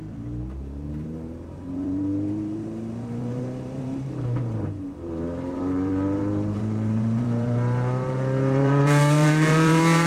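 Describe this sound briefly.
Straight-piped Honda B20 VTEC four-cylinder with 2.5-inch exhaust accelerating hard through the gears, heard from inside the cabin.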